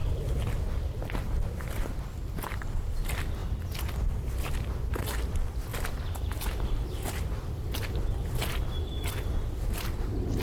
walk through forest after thunderstorm
Steps, birds, wind... Recorded june 2, 2008 - project: "hasenbrot - a private sound diary"